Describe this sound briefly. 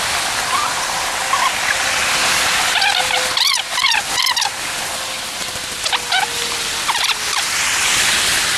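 Wild animals in the forest giving short, high chirping calls in clusters, several times over, against a quiet background.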